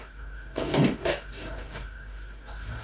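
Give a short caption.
A few light, scattered knocks and clunks of kitchen items being handled.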